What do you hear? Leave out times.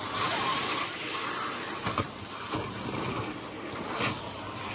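A Shark vacuum cleaner running, its hose nozzle sucking dust out through the collar of a Hetty vacuum's paper dust bag. The suction noise is steady.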